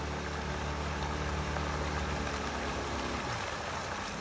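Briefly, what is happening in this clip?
Small boat motor on a catamaran running at a steady pitch.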